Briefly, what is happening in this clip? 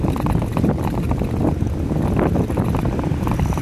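Wind buffeting the microphone of a camera on a moving bicycle: a dense low rumble with irregular gusts.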